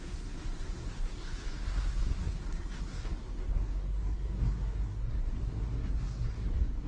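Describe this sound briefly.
In-cabin rumble of a Subaru Forester e-BOXER hybrid crawling along a rutted dirt track: a steady low rumble of tyres and suspension on the rough surface.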